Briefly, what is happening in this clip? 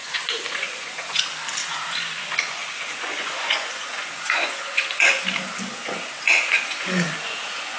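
Close-miked eating sounds: wet mouth clicks and chewing of soft roasted potato and vegetables, with occasional sharper clicks of a metal fork against a ceramic plate.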